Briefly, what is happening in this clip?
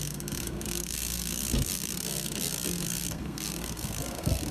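Fishing reel clicking as a hooked salmon is played and reeled toward the landing net, over the steady low hum of the boat's engine, with a couple of short knocks.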